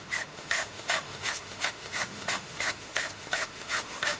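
Rhythmic rubbing strokes, about three a second, from hand work on a camera lens.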